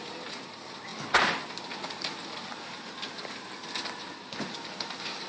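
Burning house: one loud, sharp crack about a second in, over a steady low background noise with faint scattered crackles.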